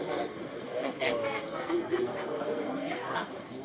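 Background chatter: several people talking at once in a large room, with no one voice clear.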